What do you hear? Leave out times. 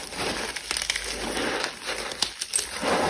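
Reformed gym chalk and sticks of school chalk being crushed and crumbled by hand, with repeated crunching strokes one after another.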